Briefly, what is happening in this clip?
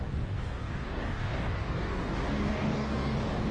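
Street traffic heard from a moving bicycle, with steady wind on the microphone.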